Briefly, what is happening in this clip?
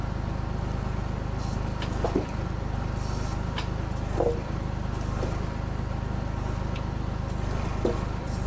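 Tractor engine running steadily at working revs, driving the hydraulics of an FTG FB42 timber crane during log loading. Several sharp wooden knocks of logs bumping together.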